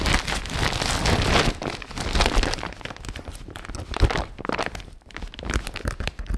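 Dyneema dry bag crinkling as it is handled and its roll-top is folded over: a continuous crisp crackle, dense with many sharp crackles.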